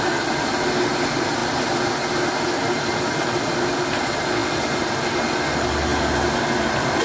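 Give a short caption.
Chicken in tomato masala sauce simmering in a frying pan on a gas hob, a steady low sizzling hiss under the glass lid.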